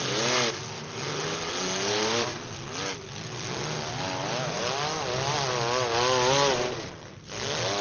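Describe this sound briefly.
Several demolition-derby compact cars' engines revving hard over and over, with loud exhaust, the pitch of each one rising and falling as they accelerate and back up.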